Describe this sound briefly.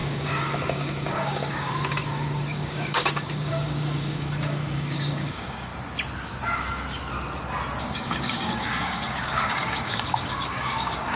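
Steady chorus of crickets and other night insects, a high pulsing trill. A low mechanical hum runs underneath and changes pitch a few times, and a few sharp clicks stand out.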